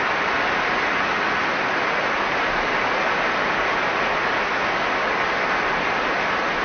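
Large concert-hall audience applauding steadily: a standing ovation of thousands of hands clapping together.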